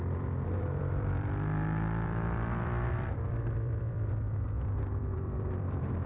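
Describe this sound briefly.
Yamaha sport bike engine at hard throttle on a racetrack, its pitch climbing in long sweeps and falling back several times as the rider changes gear and brakes for corners, over a steady low rumble.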